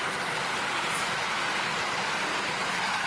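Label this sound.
train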